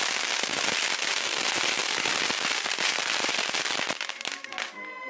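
A string of firecrackers going off in a rapid, dense crackle that stops suddenly about four and a half seconds in. A brass band is faintly heard as the crackling stops.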